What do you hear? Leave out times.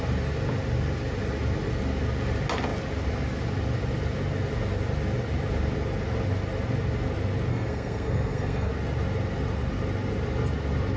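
Salted broth with udon noodles and chicken boiling in a pan on the stove: steady bubbling over a low rumble.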